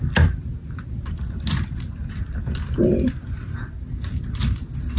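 Scattered light clicks and rustles of clothes and hangers being handled, with one sharper click about half a second in.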